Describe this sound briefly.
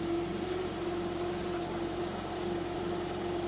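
Tractor engine running a Hovei Christmas tree baler.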